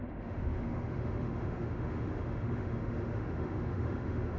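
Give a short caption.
Kitchen chimney (range hood) control panel beeping, with a click, as it is switched on.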